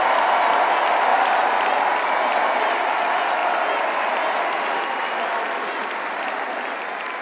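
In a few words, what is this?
crowd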